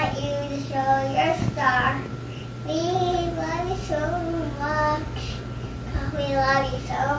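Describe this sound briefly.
A young girl singing to herself in short phrases, the tune rising and falling.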